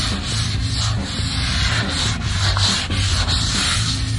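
Hand sanding block with 500-grit wet sandpaper stroked back and forth over soapy high-build primer, a rhythmic wet rasping of about two to three strokes a second. The gritty catch of the paper is the dust nibs being knocked off the fresh primer.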